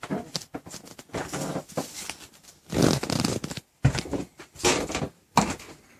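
Handling noise from a phone being carried and moved around: irregular bursts of rustling and scraping against the microphone, loudest about halfway through.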